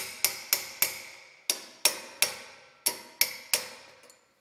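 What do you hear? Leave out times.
Hammer striking a copper punch against a crash-bent sheet-metal saddlebag mount from a BMW R1100S motorcycle clamped in a bench vise.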